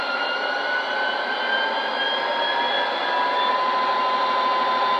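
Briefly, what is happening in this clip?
Coastal DCC sound file of a Class 57 diesel locomotive, played through the small speakers of a Bachmann model: the engine sound running under power, with whining tones that climb slowly in pitch as it gets gradually louder.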